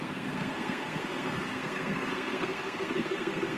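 Diesel engine of a New Holland LW110 wheel loader idling steadily, an even low drone with no change in speed.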